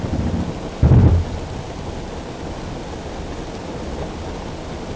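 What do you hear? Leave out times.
Heavy rain drumming steadily on a car roof, with the low booms of distant fireworks shells bursting.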